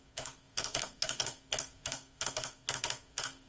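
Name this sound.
keyboard switch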